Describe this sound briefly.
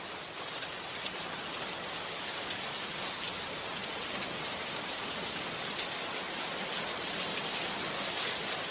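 Steady rain falling: an even hiss with faint scattered ticks of drops.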